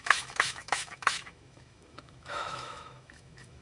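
Pump-spray bottle of makeup setting spray misted at the face, about five quick spritzes in the first second and a half, each a short hiss. About two and a half seconds in comes a longer, softer breathy hiss.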